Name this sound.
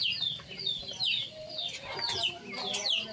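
birds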